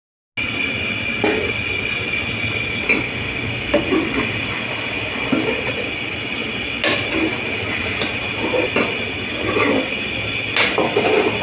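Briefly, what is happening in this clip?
Metal ladle stirring potato-and-eggplant curry in an aluminium pot, with a dozen or so clinks and knocks against the pot's side, busiest in the first two-thirds, over a steady hiss.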